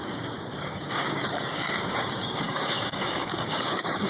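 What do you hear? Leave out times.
Two dachshunds digging into pine straw and soil: irregular scratching and rustling of paws and noses in dry needles and dirt, with collar tags jingling.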